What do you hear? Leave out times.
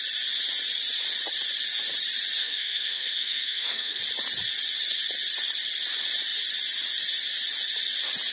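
Steady, unbroken high-pitched insect chorus, like cicadas or crickets, with faint small smacking ticks of puppies suckling underneath.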